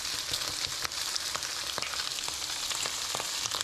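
Fried rice with vegetables frying in butter in a hot skillet, a steady sizzle dotted with many small crackles, as raw eggs are dropped into the middle of the pan.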